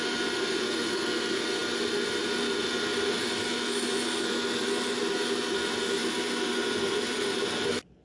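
Electric blender running steadily, blending fruit and almond milk into a smoothie, then cutting off suddenly about eight seconds in.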